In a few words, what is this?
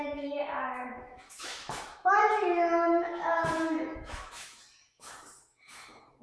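child voice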